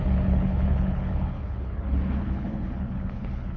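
The 2020 GMC Terrain's 2.0-litre turbocharged four-cylinder idling, a steady low hum heard inside the cabin, easing slightly in level partway through.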